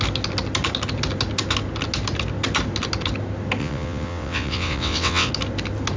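Typing on a computer keyboard: irregular runs of key clicks, with a pause of about a second midway.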